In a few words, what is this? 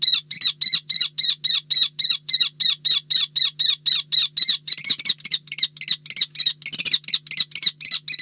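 kestrel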